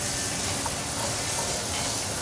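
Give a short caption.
Diced onions and bell peppers sizzling in hot pan drippings in a stainless steel skillet, a steady hiss.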